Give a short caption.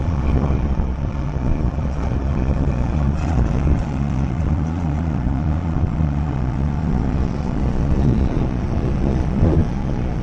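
Sonalika DI 47 RX diesel tractor engine running steadily on the road while towing a thresher, with road and wind noise and a few sharp knocks or rattles.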